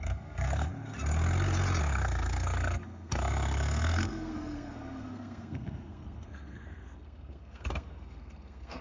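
Swaraj 744 XT tractor's diesel engine revving hard under heavy load as its rear tyres dig into sand and its front end lifts off the ground. It is loudest in two stretches between about one and four and a half seconds in, then runs on lower and steadier.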